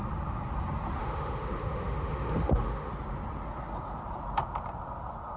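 Steady low rumble of a car's cabin from its engine and road noise, with one sharp knock about two and a half seconds in and a faint click near the end.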